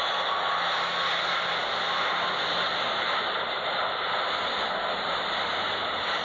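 Jet engines of a Batik Air Boeing 737 airliner at takeoff thrust as it lifts off and climbs: a steady, even rush of engine noise that neither rises nor falls.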